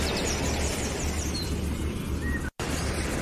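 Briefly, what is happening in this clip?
Outdoor nature ambience under the slideshow.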